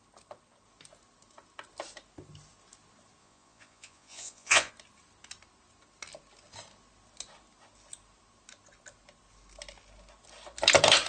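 Needle-nose pliers working the metal terminal tab of a small cylindrical battery cell loose: sparse small clicks and scrapes, with a sharper click about four and a half seconds in and a brief louder noise near the end.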